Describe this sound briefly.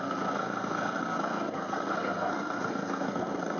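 The DLE 111 twin-cylinder two-stroke petrol engine of a large radio-controlled scale model plane drones steadily through its takeoff run and climb-out. Its pitch bends up and down as the plane passes, and the sound grows fainter as it climbs away.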